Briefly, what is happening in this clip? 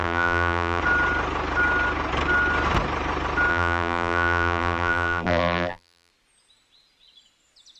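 Tractor engine running steadily.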